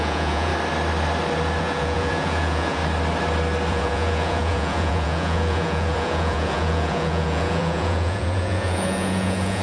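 Class 175 diesel multiple unit pulling away, its underfloor diesel engines running with a low, pulsing throb and a steady hum above it. About eight or eight and a half seconds in, the engine note steps up and a faint high whine rises as the unit accelerates.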